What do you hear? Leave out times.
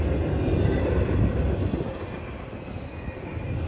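Double-stack intermodal freight cars rolling past on steel rails.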